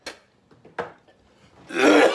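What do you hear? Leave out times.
A man gagging and coughing from the taste of balut.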